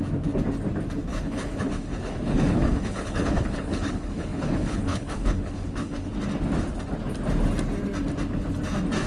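Seoul Metro Line 1 electric subway train running, heard from inside the carriage: a steady low rumble of wheels on rails with scattered clicks and knocks.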